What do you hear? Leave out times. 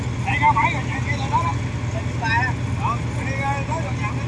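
Diesel engines of Kubota DC-95 and DC-70 rice combine harvesters running steadily in the field, with the harvesting just finished.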